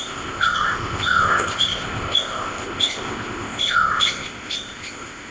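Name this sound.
small animal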